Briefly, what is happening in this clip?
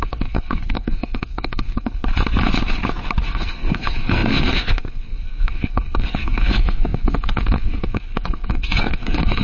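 Rumbling, crackling handling noise from a Xiaomi Yi action camera strapped to a French bulldog's harness, the camera and harness rubbing and knocking as the dog moves.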